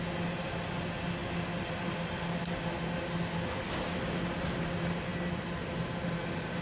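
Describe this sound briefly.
Steady rushing noise with a low hum, from water pouring out of a dam's outflow pipe into the pond.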